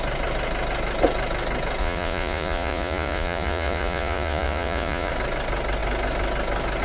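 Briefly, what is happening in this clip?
Vehicle engine running steadily at low revs, heard from inside the vehicle, with a deep, even rumble.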